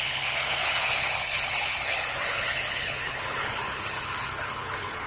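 Off-road 4x4's engine idling with a steady low hum, under a steady hiss.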